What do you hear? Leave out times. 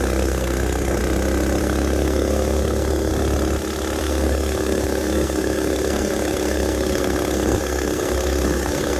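Mini bike's small gas engine running steadily while being ridden along the road.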